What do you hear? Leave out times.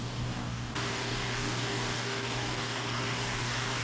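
Hose-type high-velocity pet dryer blowing air through a dog's thick coat: a steady motor hum under a rushing hiss of air.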